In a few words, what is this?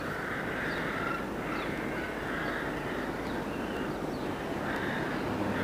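rook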